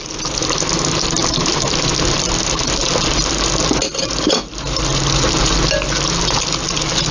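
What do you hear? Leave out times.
Chicken pieces sizzling in a glass pot while a spoon stirs and scrapes through them.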